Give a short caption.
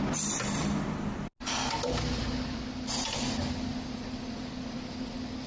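Semi-automatic gummy candy depositor cycling: a steady machine hum with several short hissing bursts as it deposits.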